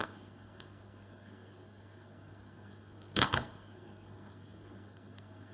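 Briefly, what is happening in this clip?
Scissors snipping heat-shrink tubing on soldered power leads.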